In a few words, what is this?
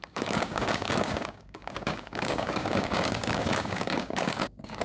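snack packet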